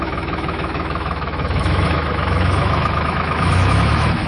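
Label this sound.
tractor engine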